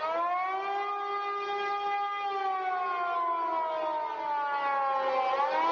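Civil defence air-raid siren winding up at the start, then a long wail that slowly falls in pitch before it rises again near the end.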